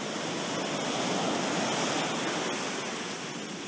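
Ocean surf breaking and washing up a sandy beach: a steady rush of noise that eases a little in the second half.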